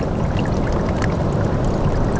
Lithuania, Utena, stream under ice
frozen stream and water running under ice
Utenos apskritis, Lietuva